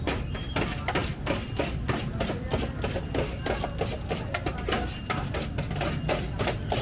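A knife chopping meat against a large metal pan, with rapid, irregular sharp knocks and clinks of blade on metal.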